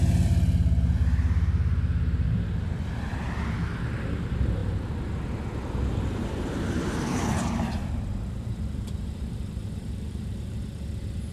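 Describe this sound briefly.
Road noise of a car driving.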